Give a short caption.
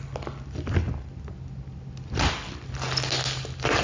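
Hands squeezing and pressing slime, giving a run of short, sharp crackles and sticky pops at irregular intervals.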